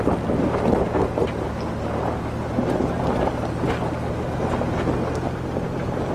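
Off-road truck engine running steadily as the truck crawls over rock, with its tyres crunching and grinding on loose rock and gravel, and wind buffeting the microphone.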